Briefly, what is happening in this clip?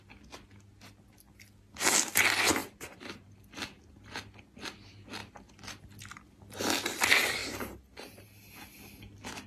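Pieces of thin-skinned green melon being bitten and chewed.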